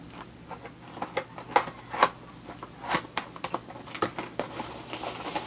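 A cardboard product box being opened by hand: irregular crackling and sharp clicks of the cardboard flap and the plastic wrapping inside, with two louder snaps about two seconds in.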